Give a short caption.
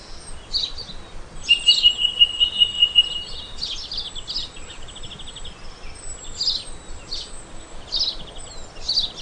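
Songbirds singing: a steady stream of short, high chirps and whistles.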